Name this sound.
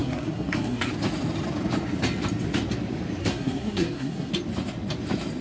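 train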